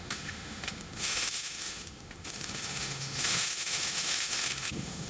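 Dry leaves and twigs crackling and crunching as they are pushed into a clay wood-fired stove being lit, after a short click from a match strike at the start. Near the end a single sharp metallic knock as the iron wok is set down on the stove.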